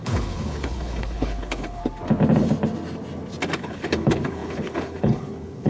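Distant fireworks going off, heard from inside a car: several separate sharp bangs spaced out, the loudest about four seconds in. A low hum runs under the first two seconds.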